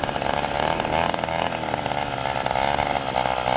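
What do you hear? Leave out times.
80cc two-stroke motorized-bicycle engine running under way, its pitch rising and falling as the throttle changes.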